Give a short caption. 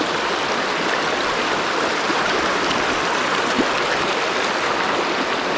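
Mountain stream rushing steadily over a shallow, stony riffle close by: an even, unbroken splashing rush of water.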